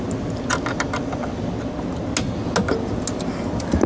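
Small plastic clicks and rattles of wiring-harness connectors being unplugged and handled, a cluster about a second in and a few sharper single clicks in the second half, over a low steady background hum.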